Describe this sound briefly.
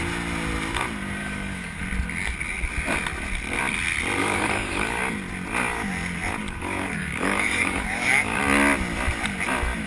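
Dirt bike engine revving up and down over and over as it is ridden.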